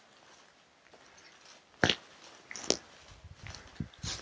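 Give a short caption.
Footsteps through mossy forest undergrowth.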